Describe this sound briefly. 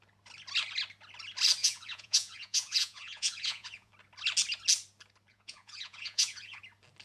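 Budgerigars chattering.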